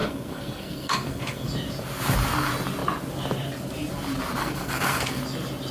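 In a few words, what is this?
handling noise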